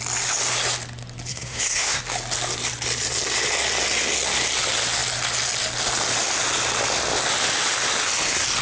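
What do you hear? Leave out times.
Watch box being unwrapped by hand.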